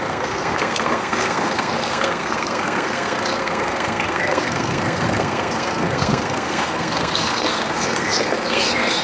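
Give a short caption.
Steady outdoor noise, with scattered faint high chirps and ticks.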